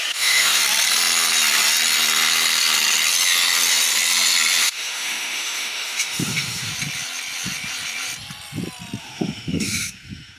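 Angle grinder, fitted with an aluminum grinding disc instead of one meant for steel, grinding off welded steel bolt heads on a snow groomer's track cleat. It is loud for about five seconds, then suddenly quieter, with low thuds and a falling whine before it stops near the end.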